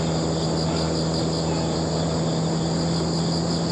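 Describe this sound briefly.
Electric motor and propeller of a homemade foam RC airplane in flight, a steady hum.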